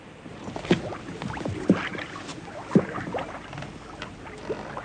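Creaks and soft splashes of a ship's boat being worked on the water, coming about once a second.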